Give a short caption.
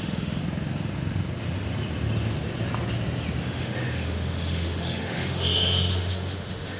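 Steady engine hum and road noise from a moving vehicle.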